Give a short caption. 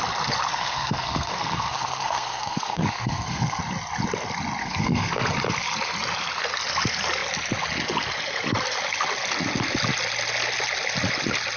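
Water splashing and running as a small pond is bailed out by hand with a plastic bucket to drain it for fish: a steady rush of water with frequent short, sharp splashes and knocks.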